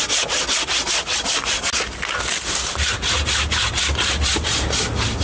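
Hand saw cutting through a live tree branch in quick, even back-and-forth strokes, about five a second. A low rumble joins in about three seconds in.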